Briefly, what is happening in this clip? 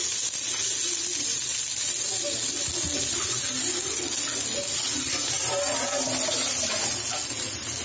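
Mutton dal (shami) kababs shallow-frying on a flat tawa, a steady sizzle of hot oil, with more oil ladled in around them from a steel ladle.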